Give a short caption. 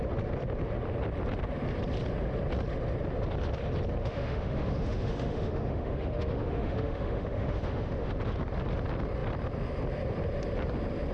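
Steady rush of wind on a moving microphone, mixed with the running noise of a road vehicle, unbroken throughout.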